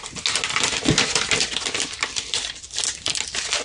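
Clear plastic storage bag crinkling in the hands as a sheet of photo-stencil film is slid back into it, a run of quick, irregular crackles.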